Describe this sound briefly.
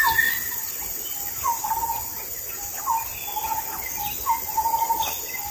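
Forest ambience: a steady high drone of insects.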